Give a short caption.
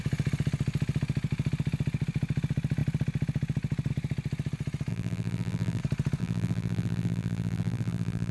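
KTM 390 Duke's single-cylinder engine idling steadily through a Leo Vince slip-on exhaust with a de-catted Arrow mid pipe.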